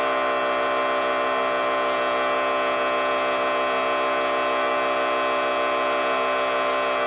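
A loud, steady horn-like blare made of many stacked tones, held without a break, with a slight regular wavering in it.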